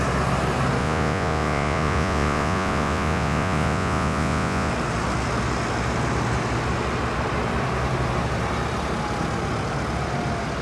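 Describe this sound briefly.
A convoy of large farm tractors driving past one after another, their diesel engines running in a continuous drone with tyre noise on the road. The engine pitches drift up and down as each tractor goes by.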